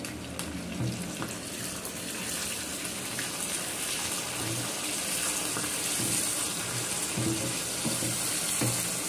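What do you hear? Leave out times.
Curry leaves, garlic, mustard seeds, cumin and dried red chillies sizzling in hot oil in a clay pot as a ladle stirs them.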